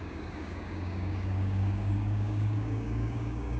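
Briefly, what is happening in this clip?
A city bus drives past on the street below.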